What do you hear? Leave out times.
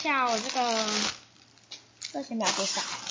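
Cellophane wrapping crinkling in short rustles as plastic-bagged squishy toys are handled, between several stretches of a young girl's voice.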